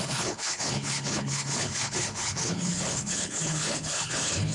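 Japanese double-edged hand saw (ryoba) cutting wood by hand, with quick, even rasping strokes at about four a second.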